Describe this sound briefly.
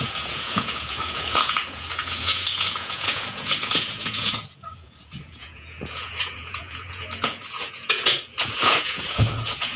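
Clear plastic wrap and packing tape crackling and tearing as they are pulled off a cardboard box.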